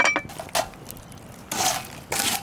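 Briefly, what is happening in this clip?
A large knife chopping tomatoes on a wooden cutting board.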